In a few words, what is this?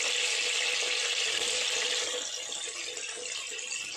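frying food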